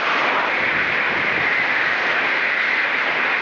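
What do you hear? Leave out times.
Shinkansen 300 series bullet train passing at speed.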